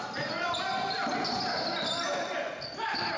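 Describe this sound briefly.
Basketball game sounds in an echoing gym: a basketball bouncing on the hardwood floor, with players and coaches calling out and shouting throughout.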